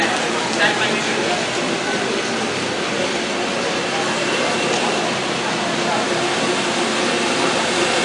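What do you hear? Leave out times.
Background voices of people talking in a velodrome over a steady low hum, consistent with the keirin pacing motorbike's engine running at an even speed ahead of the riders.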